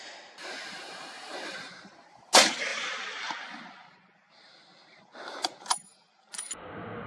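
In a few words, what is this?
gunshot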